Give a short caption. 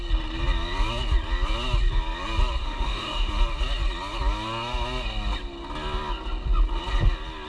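Enduro dirt bike engine being ridden hard, its pitch rising and falling continuously as the throttle is worked over rough ground, with a few sharp knocks from the bumps.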